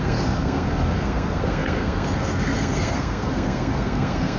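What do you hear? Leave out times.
City street traffic with buses passing: a steady rumble of engines and tyres, with a few brief clicks.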